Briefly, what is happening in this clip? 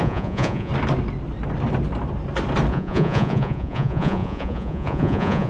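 Hydraulic excavator's diesel engine running steadily, heard from the cab, with frequent clanks and scrapes as the steel bucket digs into sand and rocks.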